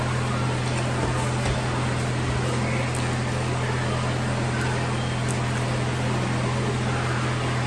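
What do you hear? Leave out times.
Steady low hum over faint even room noise.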